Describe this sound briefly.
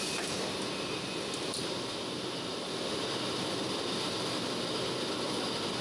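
Inside a metro car at a station.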